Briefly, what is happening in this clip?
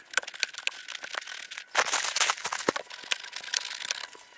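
Dry concrete mix being poured from its bag into a fence-post hole: irregular rustling and pouring noise with scattered short clicks.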